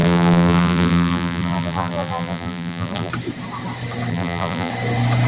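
A steady low mechanical hum, loud at first, fading after about a second and swelling again near the end, with a few faint clicks as wire connectors are worked on the washing machine's heating element terminals.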